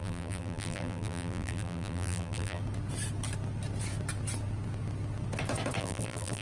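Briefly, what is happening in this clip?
Metal spatulas chopping and scraping on the steel cold plate of a rolled-ice-cream machine, working tortilla pieces into the freezing ice cream mixture, over a steady low hum from the machine.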